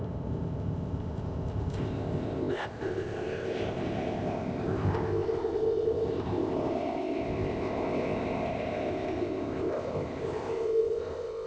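Lamborghini Murciélago LP640's V12 engine under way at speed, heard over road and wind noise from a following car: the revs climb about two and a half seconds in and hold steady, drop to a lower pitch for a few seconds, jump back up, then rise slowly as it accelerates.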